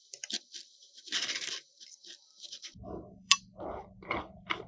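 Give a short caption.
Metal offset spatula spreading whipped cream over a cake.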